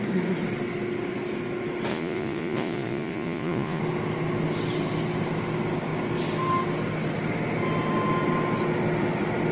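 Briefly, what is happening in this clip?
Automatic car wash running: a steady machinery hum and water spray as soft-cloth brush strips sweep over a car.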